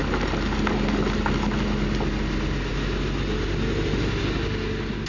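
Heavy diesel machinery, an excavator and dump truck, running steadily with a low, even engine hum, with a few faint clicks of rock.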